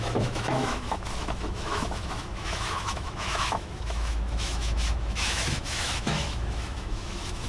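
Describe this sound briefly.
Gloved hand wiping down surfaces inside a truck cab with a paper wipe: rubbing and rustling with scattered light knocks.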